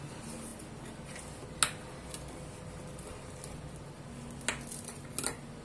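A few light clicks and taps as metal cone moulds are worked out of baked pastry horns and knock against a serving tray. The sharpest tap comes about two seconds in and two more near the end, over a faint steady hum.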